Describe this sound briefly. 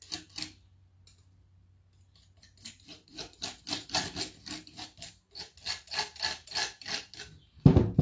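Spatula scraping gold paint onto the edge of an MDF vase in runs of short, rapid strokes.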